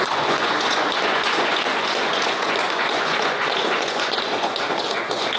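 Audience applauding: a dense run of many hand claps that dies away near the end.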